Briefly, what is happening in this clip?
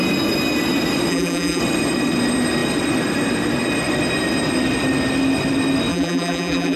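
Alstom Citadis 302 low-floor trams running past the platform: a steady rumble of wheels on rail, overlaid with high whining tones, some of them gliding in pitch.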